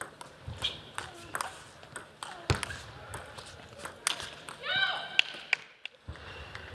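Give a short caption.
Table tennis rallies: a plastic ball clicking off rackets and the table in quick back-and-forth strokes, in several separate runs, with brief voice shouts between some of them.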